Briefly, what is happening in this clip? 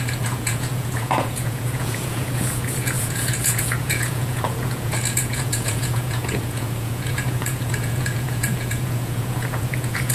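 Toy poodle eating dry kibble from its bowl: faint, irregular crunching and small clicks in scattered clusters, over a steady low hum.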